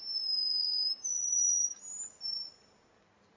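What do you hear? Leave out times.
Russian-type domestic canary singing in phrases: sharp downward-sweeping chips.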